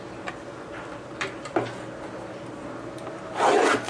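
A few faint taps of cards being handled, then, near the end, a short loud rasping rub from a shrink-wrapped trading-card box as it is handled and its plastic wrap is worked at.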